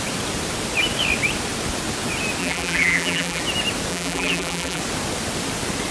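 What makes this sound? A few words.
birds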